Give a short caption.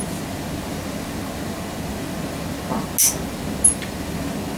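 Stainless steel toenail nippers snipping through thickened toenails.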